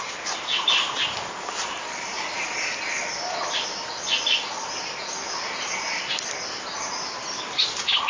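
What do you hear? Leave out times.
Birds chirping in the trees.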